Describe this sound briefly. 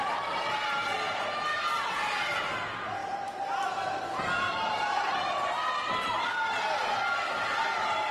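Several voices shouting over one another in long, loud calls, as from corners and spectators urging on Thai boxers, with occasional thuds of kicks and punches landing.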